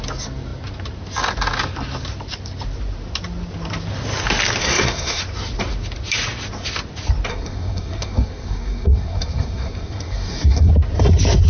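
Scraping, rustling and small knocks as a rifle is handled and brought to rest on the window ledge of a wooden hunting blind. There is a sharp click about six seconds in, and heavier bumps and rubbing near the end.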